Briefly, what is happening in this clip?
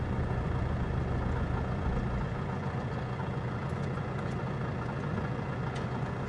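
Vehicle engine idling steadily at a low hum.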